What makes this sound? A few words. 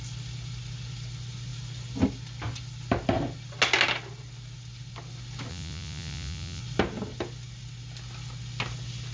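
pots and pans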